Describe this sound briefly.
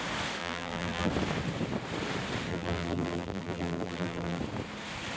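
Water rushing and splashing past the hull of a boat under way, with wind buffeting the microphone.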